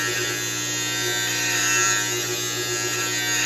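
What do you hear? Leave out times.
Electric beard trimmer with a comb guard running with a steady buzz as it is moved over the beard, cutting the hair.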